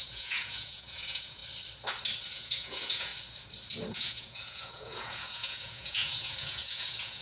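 Oil sizzling and crackling steadily in a frying pan as zucchini fritters fry, with a couple of light utensil clicks.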